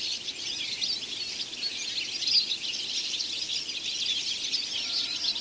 Lithuania, Kavoliai, birdie colony
little birds in the birch
7 October 2011